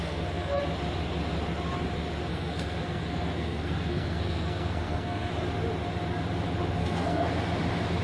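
Amtrak passenger train starting slowly out of the station: a steady low engine hum with a faint steady tone above it, growing gradually louder as the train begins to roll.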